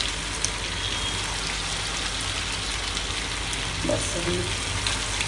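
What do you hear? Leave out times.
Cabbage balls deep-frying in hot oil in a frying pan over a low gas flame: a steady, even sizzle.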